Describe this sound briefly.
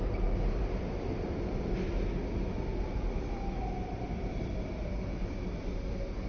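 Downtown Line C951 metro train running into an underground station behind platform screen doors.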